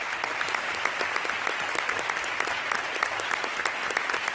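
Audience applauding: a dense patter of many hands clapping, with a few louder claps close to the microphone standing out about three times a second.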